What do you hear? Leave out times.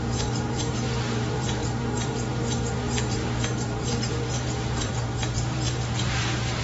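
Grooming scissors snipping through a poodle puppy's coat.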